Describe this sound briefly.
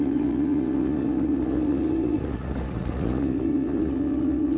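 Motorcycle engine accelerating through the gears, heard from the rider's seat.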